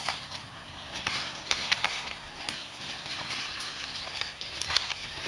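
Irregular sharp cracks and snaps, some in quick clusters, over a rustle of leafy undergrowth.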